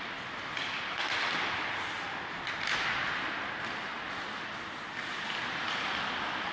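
Ice hockey play in an indoor rink: a steady hiss of skates on the ice mixed with rink noise, with two brief sharp sounds from play, about one and two and a half seconds in.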